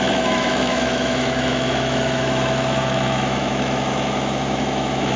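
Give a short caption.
Kubota compact tractor's diesel engine running steadily under load while it pulls an implement through a flooded rice paddy.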